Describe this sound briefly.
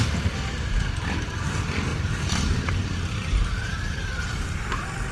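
Cruiser motorcycle engines idling with a low, steady rumble.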